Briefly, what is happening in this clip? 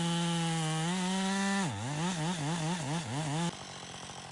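Two-stroke chainsaw cutting a fallen log, revved to full throttle in three stretches.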